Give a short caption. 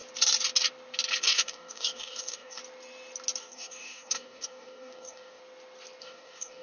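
Quick clicks, rattles and scrapes of metal and plastic TV panel parts being handled and taken apart, over a steady faint hum.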